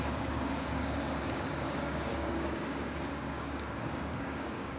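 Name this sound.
engine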